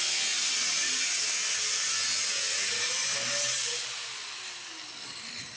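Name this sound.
cut-off tool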